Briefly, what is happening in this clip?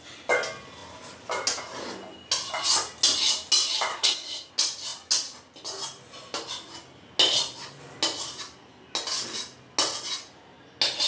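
Metal spoon scraping and knocking against a metal kadai as chicken curry is scraped out into a bowl.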